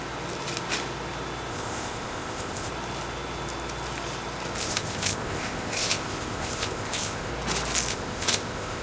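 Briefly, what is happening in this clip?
Knife cutting and trimming raw beef.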